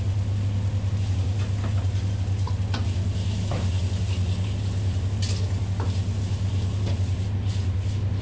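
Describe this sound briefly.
Pork fried rice being stir-fried in a wok, a metal ladle scraping and tossing it with scattered clicks of metal on the pan over a steady sizzle. Under it all runs a loud, steady low rumble.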